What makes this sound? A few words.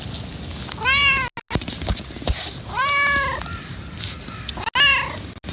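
cat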